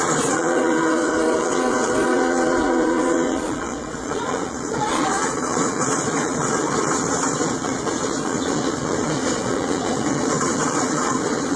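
Freight train of empty centerbeam flatcars rolling past on the rails. A train horn sounds one steady blast of about three seconds near the start.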